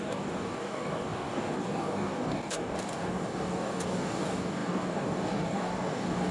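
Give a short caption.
Car ferry's engine running with a steady low drone heard from on deck.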